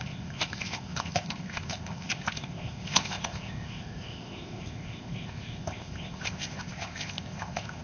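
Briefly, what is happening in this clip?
A puppy pawing at the water in a garden water pot.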